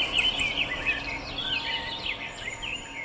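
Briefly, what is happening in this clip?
Chorus of many small birds chirping and calling over a steady background hiss.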